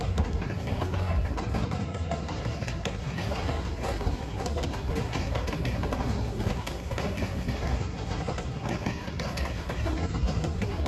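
Freight train cars rolling past at close range: a steady heavy rumble of steel wheels on rail, broken by frequent short clicks and knocks from the wheels.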